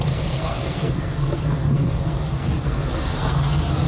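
Car engine and tyre noise heard from inside the cabin while driving slowly: a steady low rumble.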